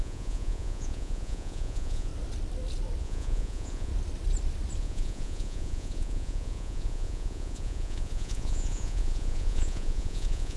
quarry, Marušići, Croatia - void voices - oak grove
oak grove, branches with dry leaves, wind, rooster
28 December 2012, 15:04